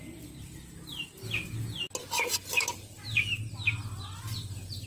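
Domestic fowl calling: short falling chirps repeated several times, with a few sharp clicks about halfway through.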